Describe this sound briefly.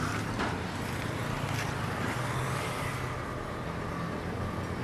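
Road traffic.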